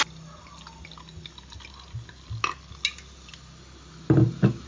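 Homemade lemonade, naturally carbonated by about a month of fermentation in the bottle, fizzing in a glass champagne flute: faint crackling of bubbles with a few small glass clinks. A louder knock comes about four seconds in.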